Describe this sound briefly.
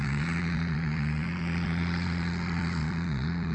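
Straight-piped Cummins 6CTA 8.3 turbo-diesel inline-six running at a steady, unchanging engine speed through its 4-inch exhaust, slowly growing louder.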